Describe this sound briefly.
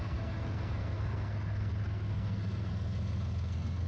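BNSF double-stack intermodal train rolling past with a steady low rumble of wheels on rail.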